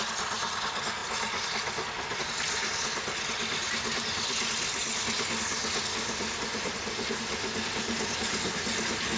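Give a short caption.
BR Standard Class 9F 2-10-0 steam locomotive hauling a train of coaches as it approaches, its exhaust and the clatter of wheels on rail growing steadily louder.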